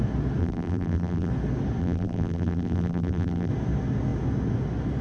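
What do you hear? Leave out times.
Steady hum and rushing noise of a Yokohama Blue Line 3000R subway car standing at an underground platform with its doors open, with a few faint steady whines above the hum.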